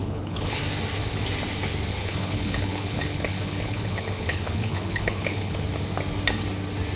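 Diced onion frying in hot oil: a steady sizzle that starts suddenly a little under half a second in, with scattered pops and crackles.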